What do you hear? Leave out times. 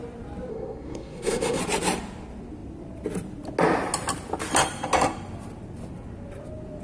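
Hand file scraping the edge of a 16k gold ring held against a wooden bench pin, in three spells of quick short strokes. A sharp click starts the last spell.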